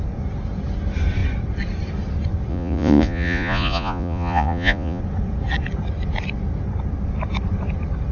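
A single sharp knock about two and a half seconds in, then soft scattered clicks and swallows as cola is drunk from a glass mug, over a low steady hum.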